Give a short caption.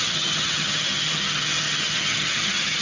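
DRF air-rescue helicopter running on the ground with its rotor turning before liftoff: a steady turbine whine over rotor and engine noise.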